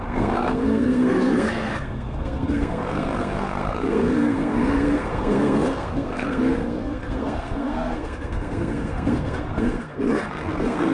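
Dirt bike engine running under load on a trail ride, the revs rising and falling over and over as the rider works the throttle and gears.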